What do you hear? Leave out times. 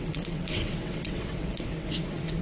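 Small irregular clicks and light scratches of gloved hands handling a plastic smart-plug housing with crocodile clip leads attached, over a faint steady low hum.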